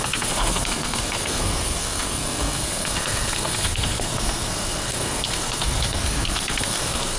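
Typing on a computer keyboard: irregular, scattered keystrokes as a short phrase is typed.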